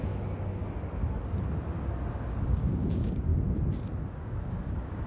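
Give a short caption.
City street traffic.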